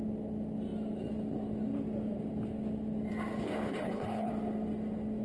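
Steady low hum and background noise of an indoor five-a-side football game. About three seconds in, a brief louder burst comes from players contesting the ball near the microphone.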